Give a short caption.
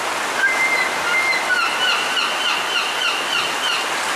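Sea surf washing on a rocky shore, a steady rush.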